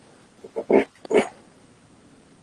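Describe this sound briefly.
Soft pastel stick scratching across pastel paper in a few short strokes.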